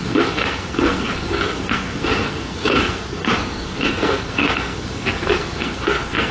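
Chewing of crispy candy-coated pretzels: irregular short crunches, a few a second, close to the mouth.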